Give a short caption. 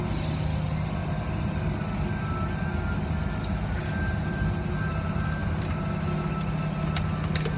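Automatic car wash machinery running behind a viewing window.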